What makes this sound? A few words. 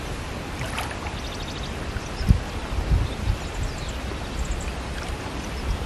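water splashing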